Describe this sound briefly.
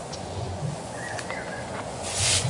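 Birds chirping in short repeated calls over a steady background hiss, with a few brief sharp sounds.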